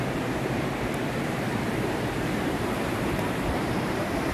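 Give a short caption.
Mountain creek rushing over rocks in whitewater rapids, a steady, even rush of water.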